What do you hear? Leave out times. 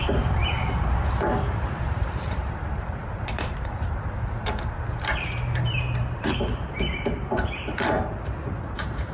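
A small bird chirping in short repeated phrases, with scattered sharp clicks and knocks as a motorcycle floorboard and its mounting hardware are handled and fitted to the footpeg mount.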